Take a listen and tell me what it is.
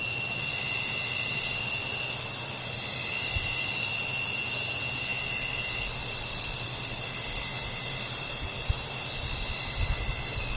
Costa Rica 3 Insects
ambiance, central-america, costa-rica, field-recording, insects, nature, night-time, nighttime, summer